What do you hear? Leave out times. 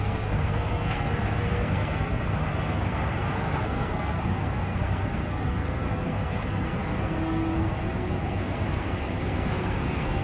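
Steady low rumble with an even hiss over it, unchanging throughout, with no distinct events.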